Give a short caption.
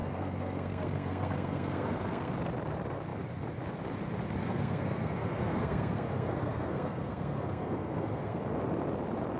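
Wind rushing over the microphone of a moving motorcycle, with the steady low drone of its engine at cruising speed underneath.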